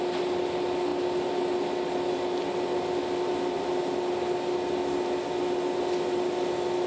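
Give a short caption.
Standing JR West 113-series electric train's auxiliary equipment running with a steady hum.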